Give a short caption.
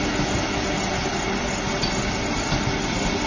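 Vande Bharat electric multiple-unit train moving past, a steady, even rolling noise with a hiss from its coaches.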